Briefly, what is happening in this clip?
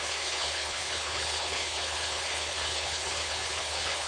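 Portable jobsite table saw running and ripping narrow strips of wood. It makes a steady machine noise with a tone that wavers in pitch as the stock is fed through, and there are a couple of short knocks.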